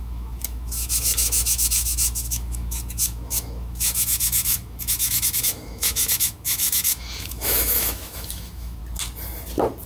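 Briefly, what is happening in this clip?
Sharpie felt-tip marker scratching across folded paper in many short back-and-forth strokes as it colours in.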